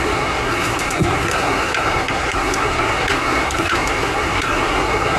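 Light clicks and a knock from parts and tools being handled around an open cylinder head's rocker arms and wiring harness: one duller knock about a second in, then a string of about seven short sharp clicks over the next few seconds, over a steady background hum.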